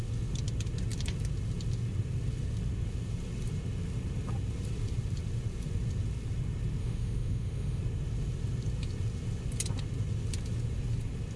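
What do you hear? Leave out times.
Steady low rumble of a car driving on a wet road, heard from inside the cabin.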